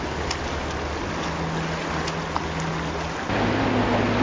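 Fast river water rushing over rocks in shallow rapids, a steady noise that gets a little louder about three and a half seconds in.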